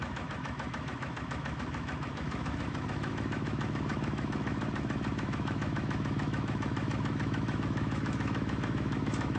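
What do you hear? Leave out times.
HINOTA walking tractor's single-cylinder diesel engine running steadily with an even chugging beat.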